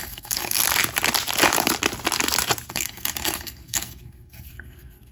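Wrapper of a trading card pack being torn open and crinkled by hand, a dense run of sharp crackles that stops about four seconds in.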